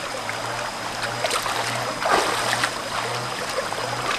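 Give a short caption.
Shallow stream running over rocks.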